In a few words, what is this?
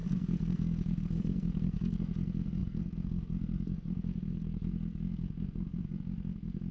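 motorcycle engine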